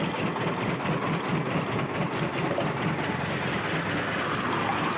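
An engine running steadily at idle, a low even hum with a fast pulse.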